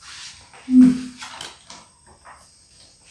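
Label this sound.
voice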